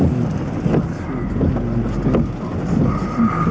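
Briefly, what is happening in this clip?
Inside a car's cabin in the rain: the car running with a low steady hum, and scattered sharp taps of raindrops hitting the roof and windows.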